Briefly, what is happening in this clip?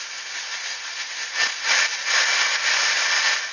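A hand-lever bench shear clunks as it cuts steel strip.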